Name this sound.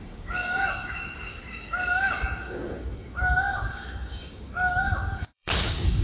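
bird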